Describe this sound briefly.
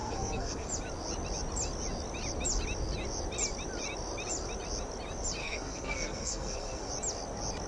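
Insects chirping in a steady, high-pitched pulsing trill, with scattered fainter chirping calls lower down.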